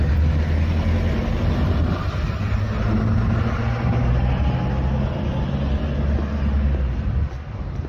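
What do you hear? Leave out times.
Street ambience: wind buffeting the microphone over the hum of car traffic and engines.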